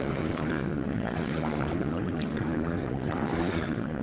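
Steady wind and water noise with the wind buffeting the microphone, and two faint ticks, one about half a second in and one about two and a half seconds in.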